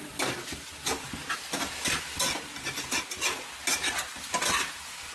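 Spatula scraping and knocking against a wok while chopped saag greens are stir-fried, in irregular strokes about twice a second over a soft, steady sizzle.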